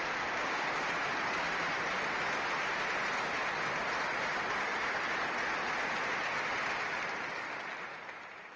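Loud, dense applause from an audience, steady at first and then fading away over the last three seconds.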